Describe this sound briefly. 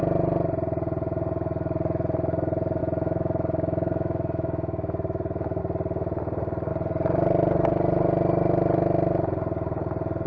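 A 125cc ATV's single-cylinder four-stroke engine running while the quad is ridden, the throttle opened and eased off several times so the engine note rises and falls.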